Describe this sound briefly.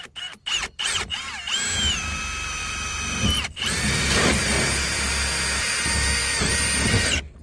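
Power drill drilling a hole through the roof: a few short trigger pulls.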